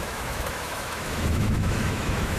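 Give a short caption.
City street ambience in a heavy snowstorm: a steady hiss with low rumbling.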